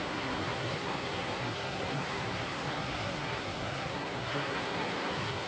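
A steady, even hiss of rushing noise with no engine note or other distinct tone in it. It cuts off abruptly at the end.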